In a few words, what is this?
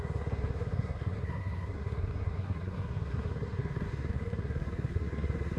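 motorcycle engine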